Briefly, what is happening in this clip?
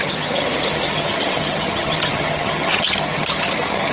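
Steady outdoor hiss, strongest in the upper range.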